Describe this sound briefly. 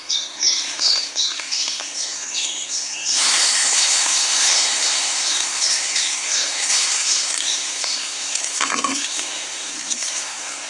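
Woodland ambience: a bird repeats a quick high note over and over.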